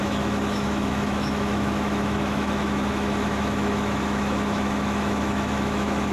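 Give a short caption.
Rear-loader garbage compactor truck running with a loud, steady drone from its engine and hydraulics.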